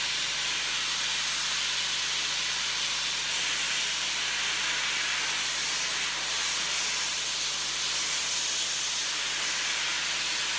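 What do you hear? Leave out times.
Sandblasting nozzle blasting the underside of a reinforced-concrete roof slab: a loud, steady hiss of compressed air and abrasive, cleaning the rust off the exposed reinforcing bars and stripping away the crumbling concrete around them.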